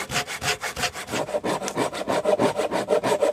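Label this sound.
hand saw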